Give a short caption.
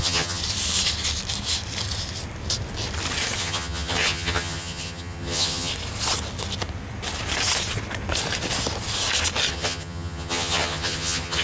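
Bamboo leaves being handled and folded, a run of irregular dry rustling, crinkling and short tearing strokes.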